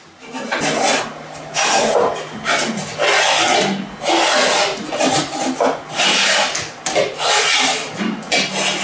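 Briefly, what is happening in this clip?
Plastic levelling disc being turned under the Formlabs Form 3L's adjustable foot, rubbing and scraping against the wooden tabletop as the printer is levelled.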